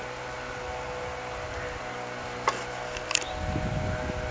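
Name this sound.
hum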